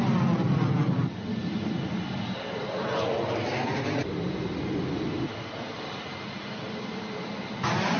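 F-22 fighter jet engine noise from a string of edited flight clips: a loud steady jet rush with sweeping pitch patterns of the aircraft passing. It changes abruptly at each cut, about half a second in, around the middle and again at the end.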